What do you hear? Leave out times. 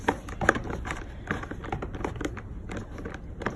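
Screws being driven by hand with a screwdriver into a plastic rocker frame: irregular small clicks and scrapes of the driver and screw against the plastic.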